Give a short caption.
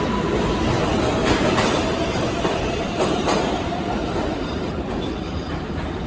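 New York City subway 4 train pulling out of the station, its cars rumbling and clicking along the rails as it runs off into the tunnel. The rumble gradually fades.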